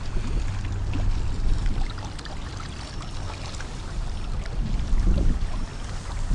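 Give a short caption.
Wind buffeting the microphone outdoors: a loud, uneven low rumble that rises and falls in gusts.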